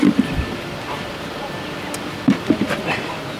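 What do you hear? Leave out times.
Plastic bait bucket and its lid being handled.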